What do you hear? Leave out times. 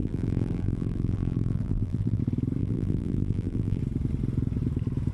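Enduro dirt bike engine running at a steady, low pitch, its sound muffled, with no big revs and a few faint clicks.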